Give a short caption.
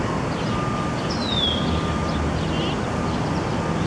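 Wild birds calling over a steady low hum and background noise.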